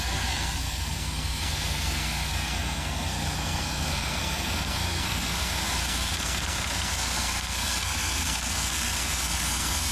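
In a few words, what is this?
pressure washer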